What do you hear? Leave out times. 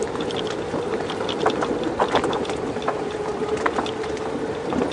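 Footsteps on a gravelly country lane with small irregular clicks and knocks from a handheld camera bumping while walking, over a faint steady hum.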